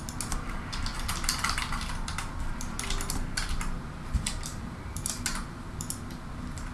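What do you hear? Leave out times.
Keyboard typing: faint, irregular keystrokes and clicks in uneven runs.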